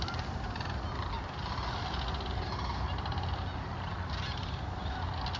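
A large flock of sandhill cranes calling, many rolling, rattling bugles overlapping continuously, over a steady low rumble.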